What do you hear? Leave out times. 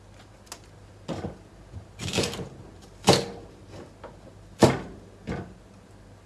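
Kitchen knife cutting a green bell pepper on a wooden cutting board.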